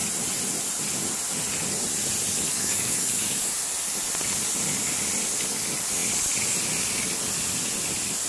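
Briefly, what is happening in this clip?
Steady rush of a small waterfall and its stream cascading over rocks.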